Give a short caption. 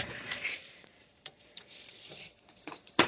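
Steel hand tools and parts clinking and clattering against each other in a cluttered pile on a workbench: a run of separate sharp metallic clinks.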